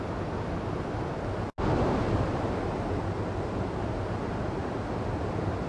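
Steady rushing of a small mountain stream cascading over boulders, with a momentary dropout to silence a little under two seconds in, after which it comes back slightly louder.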